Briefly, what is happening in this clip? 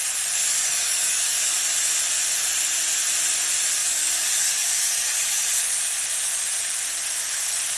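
A power tool abrading the steel blade of tailor's shears to resurface it, making a steady, even, high-pitched grinding hiss. A faint motor hum comes and goes under it.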